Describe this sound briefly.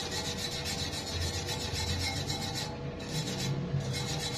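Chipping hammer tapping along a stick-weld bead on thin angle iron, about ten quick strikes. After a short pause a rotary wire brush scrubs the weld clean in a steady run, broken by a few short gaps.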